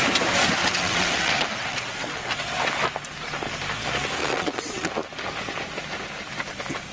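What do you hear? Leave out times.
An off-road 4x4's engine running steadily at one pitch while crawling over rocky ground.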